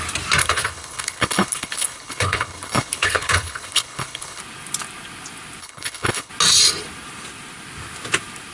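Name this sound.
boiling porridge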